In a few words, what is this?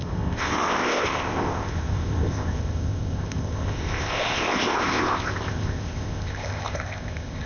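water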